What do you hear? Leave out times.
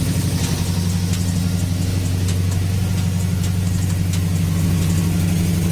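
The engine of a freshly restored 1958 Chevrolet Apache pickup running steadily at idle.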